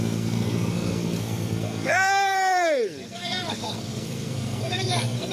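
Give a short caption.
Diesel engines of heavily loaded trucks, led by a Mitsubishi Fuso, running hard as they climb a grade and pass close by, with steady traffic noise.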